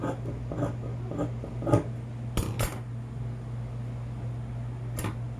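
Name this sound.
scissors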